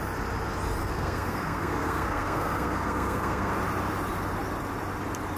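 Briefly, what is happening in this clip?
Steady outdoor background noise: an even rushing hiss over a constant low hum, with no distinct events.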